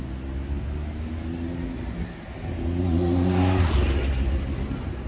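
A car driving past, its engine and tyre noise growing louder to a peak about two-thirds of the way through, then fading away.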